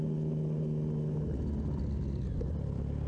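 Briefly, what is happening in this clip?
Triumph Speed Triple 1050's inline three-cylinder engine running hard while riding, its pitch climbing under acceleration and dropping back at gear changes and when rolling off the throttle, several times over.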